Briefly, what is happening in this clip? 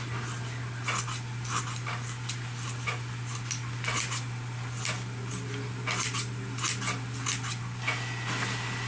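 Scissors cutting through black mesh netting: a run of quick, irregular snips, over a faint steady low hum.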